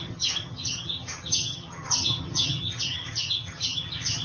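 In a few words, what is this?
bird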